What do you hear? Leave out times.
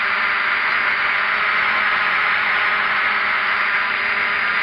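Quadcopter's electric motors and propellers buzzing steadily, heard close from the camera carried on the drone.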